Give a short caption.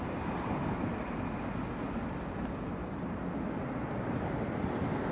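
City street traffic noise.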